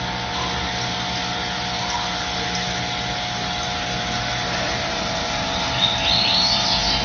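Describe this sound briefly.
Steady hum of the aquarium's pump or filter.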